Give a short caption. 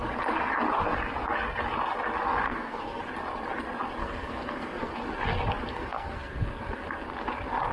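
Electric mountain bike riding over a rough track, its tyres making a steady rolling noise with many small clicks and crackles, and wind rumbling on the action camera's microphone.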